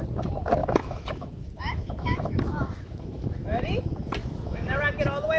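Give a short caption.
Tennis balls hit and bouncing on a hard court: scattered sharp knocks.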